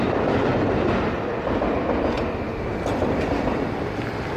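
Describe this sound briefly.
Seibu Railway electric commuter train passing close by over a level crossing, wheels clacking over the rail joints.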